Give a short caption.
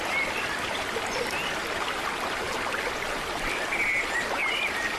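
Steady rush of flowing water, like a stream, with scattered short bird chirps over it.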